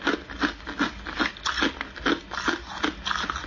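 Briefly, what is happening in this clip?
Hard clear ice being chewed in the mouth.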